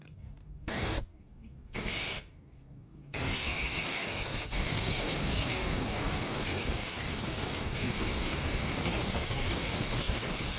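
Compressed-air blow gun blasting into a motorcycle brake caliper: two short bursts, then a long steady hiss of air held for about eight seconds.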